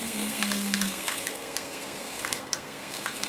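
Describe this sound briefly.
Tiny electric drive motor and gears of a Coke-can mini RC car whirring in spurts as it runs across a tiled floor, with scattered clicks.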